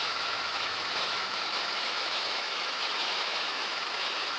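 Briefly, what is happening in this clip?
Yamaha XJ6S's inline-four engine running while riding, heard through a strong rush of wind over the bike-mounted camera.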